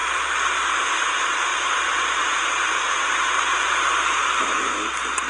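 Steady rushing of a nearby river: an even, loud hiss with no break. Faint low voices come in about four and a half seconds in.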